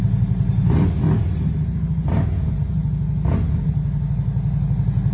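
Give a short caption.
Harley-Davidson V-twin idling through newly fitted 4.5-inch RC exhaust pipes: a steady, evenly pulsing exhaust note.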